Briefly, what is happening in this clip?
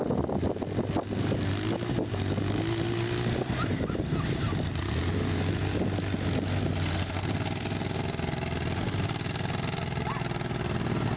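Off-road buggy engines running over rough ground.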